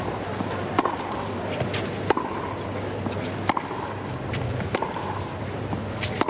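Tennis serve followed by a baseline rally: about six sharp racket-on-ball hits, roughly one every second and a quarter, over a low steady hum.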